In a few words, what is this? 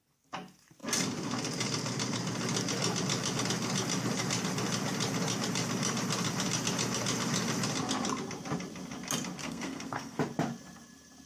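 drill press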